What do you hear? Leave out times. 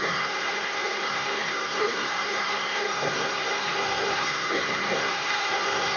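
Router spindle of a homemade CNC wood router running steadily while its small end mill cuts 10 mm aluminium plate (AlCuMg1): a constant whine with a strong high hiss of cutting and a few faint ticks.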